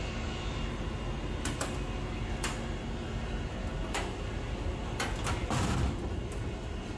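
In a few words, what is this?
cabinet door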